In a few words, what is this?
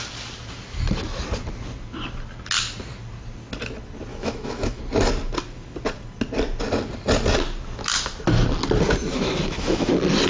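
cardboard box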